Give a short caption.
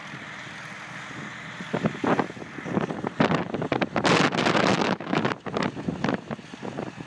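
Massey Ferguson tractor's engine running steadily while pulling a seed drill, growing louder as it comes closer.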